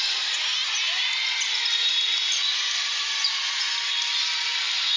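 Din of a large hall full of volleyball courts: sneakers squeaking on the court floors, balls being hit and bouncing, and crowd chatter, with one sharper knock about three and a half seconds in.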